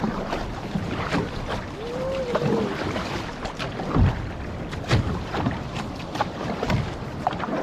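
Outrigger canoe (va'a) being paddled: paddle blades splash into the water about once a second over rushing water and wind noise on the microphone.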